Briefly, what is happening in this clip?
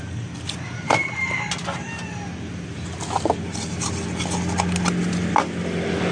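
Scattered knocks and clatter of dry coconut shells being handled while a fire is laid and lit, with a rooster crowing in the background.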